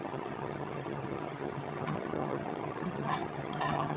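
Two sharp metallic clinks about half a second apart near the end, as the kneader's metal blade is set onto the shaft inside the stainless steel bowl, over a steady background hum.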